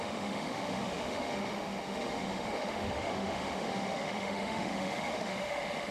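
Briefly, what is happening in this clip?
Freight train of empty coal hopper wagons running past close by: a steady loud rumble and rattle of wheels on the track.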